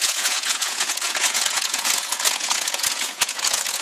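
Brown paper wrapping being handled and pulled open: dense, continuous crinkling and rustling with many small crackles.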